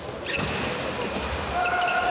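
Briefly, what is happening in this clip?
Fencers' footwork on a wooden sports-hall floor: repeated sharp knocks and thuds of feet stamping and landing.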